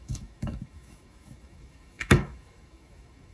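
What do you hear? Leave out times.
Silicone spatula cutting and pressing crumbly cookie dough in a glass bowl.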